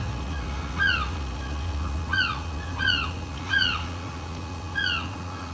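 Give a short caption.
A herring gull calling repeatedly from a rooftop.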